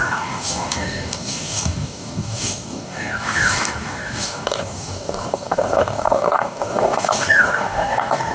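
Birds chirping a few times in short falling calls, with a quick run of small, sharp cracks from about six seconds in, peanut shells being cracked open.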